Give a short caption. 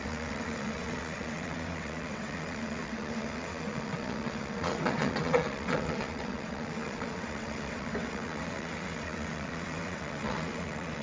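Hyundai 215L Smart Plus crawler excavator's diesel engine running steadily with a constant hum.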